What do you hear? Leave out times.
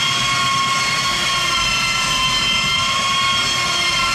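Bauer cordless belt sander running steadily while sanding a wooden floor: a constant high motor-and-belt whine whose pitch wavers slightly as the load changes.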